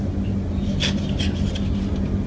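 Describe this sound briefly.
A knife blade drawn through thin samosa dough against a marble slab: faint scattered scratching strokes with a few light taps, over a steady low hum.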